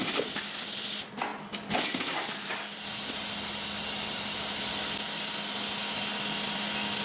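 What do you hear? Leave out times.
Automatic bagging machine running with a steady hum and hiss, broken several times by clusters of sharp mechanical clicks and clunks as it handles bags.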